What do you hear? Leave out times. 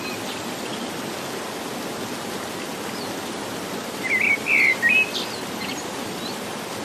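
Steady rush of a rocky stream.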